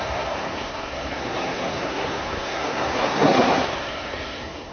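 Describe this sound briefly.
Small Baltic Sea waves washing and lapping around shoreline boulders.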